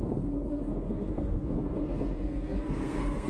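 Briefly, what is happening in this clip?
Steady wind noise buffeting a bike-mounted camera's microphone while riding along a highway, over a constant low rumble of tyres on asphalt.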